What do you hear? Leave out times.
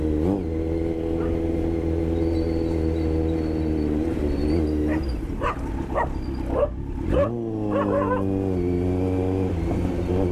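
Kawasaki Z900 inline-four engine running steadily under way.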